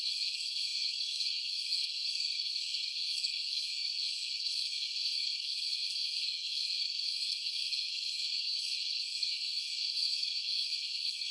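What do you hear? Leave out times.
Steady, high-pitched insect chorus that does not change, with no other sound heard.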